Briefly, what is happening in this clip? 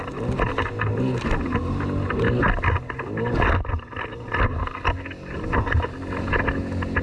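Jet ski engine running at speed, its pitch rising and falling with the throttle. Repeated thuds and splashes come from the hull hitting the waves.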